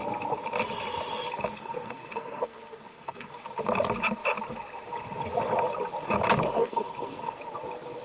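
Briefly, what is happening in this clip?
Scuba divers' exhaled regulator bubbles gurgling and hissing underwater, heard muffled through a compact camera's sealed underwater housing.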